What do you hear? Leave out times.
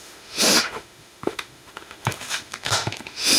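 A shrink-wrapped trading card box being handled: short crinkles and rustles of the plastic wrap, with light clicks and taps between them.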